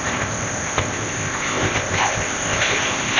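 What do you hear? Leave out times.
Steady rush of outdoor noise that swells louder a few times, with a few sharp clicks.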